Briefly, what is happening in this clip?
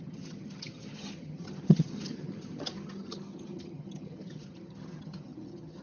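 Automatic car wash heard from inside the car's cabin.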